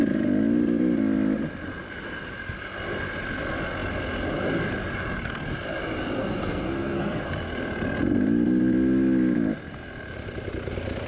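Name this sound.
dirt bike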